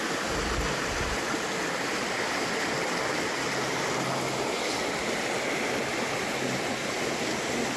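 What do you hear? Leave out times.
Rain-swollen stream running fast over a small cascade: a steady rush of water.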